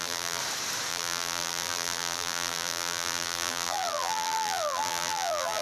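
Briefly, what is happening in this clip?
Heavy rain pouring steadily onto the street and shop awnings, a dense, even hiss of downpour.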